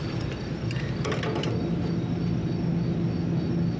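A few light metal clicks and taps as slip-joint pliers are set on and clamped around a copper suction line fitting to squeeze it tighter on the pipe, once near the start and again a little over a second in. Under them runs a steady low hum and a faint, evenly repeating high chirp.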